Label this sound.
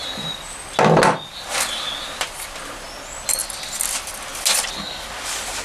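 multitool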